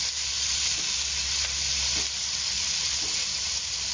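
Fish pieces sizzling steadily as they pan-fry in oil in a nonstick wok.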